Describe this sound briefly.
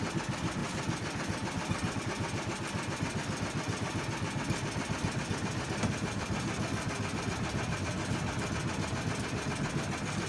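Small single-cylinder gasoline engine of a fishing boat running steadily, close by.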